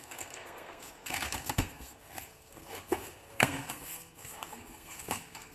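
A cardboard box being opened: a box cutter slitting the packing tape, then the cardboard flaps pulled back, with scraping and rustling and several sharp cracks, the loudest near the middle.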